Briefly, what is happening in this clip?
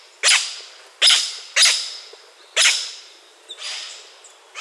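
Australian king parrot calls.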